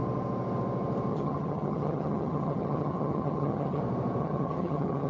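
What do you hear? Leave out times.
Diesel railcar heard from inside the cabin, running under power with a steady engine drone whose pitch creeps slowly upward.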